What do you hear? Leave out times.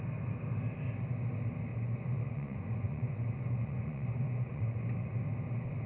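Freezer running with a steady, loud low hum, picked up from inside the freezer compartment.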